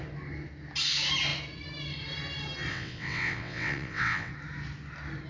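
A bird calling repeatedly: one loud call about half a second in, then a string of shorter calls, over a steady low hum.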